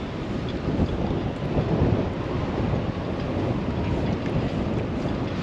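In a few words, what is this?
wind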